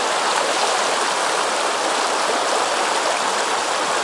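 River water rushing over a shallow, rocky riffle: a steady, even rush of moving water.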